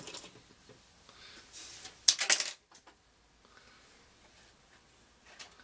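Handling noises from small objects being picked up and moved: a brief clattery rustle a little over two seconds in, with softer rustling at the start and a faint click near the end.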